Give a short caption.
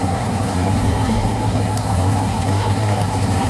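Modified 1966 Chevrolet Nova's engine idling steadily as the car creeps forward, a deep, even rumble.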